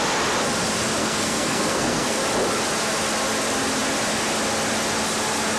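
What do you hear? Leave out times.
Sawmill machinery running. The hydraulic pump and chain drive run with a few steady whining tones.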